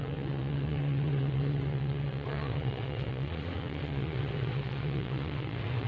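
A steady low hum with a faint hiss over it, holding level throughout.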